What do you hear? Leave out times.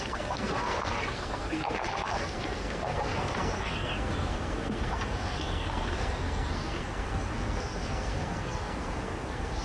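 Kayak paddle dipping and splashing in calm river water.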